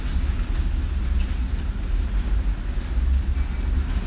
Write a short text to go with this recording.
bauplane an renovierter häuserfassade im wind, nachmittags, soundmap nrw: social ambiences, topographic field recordings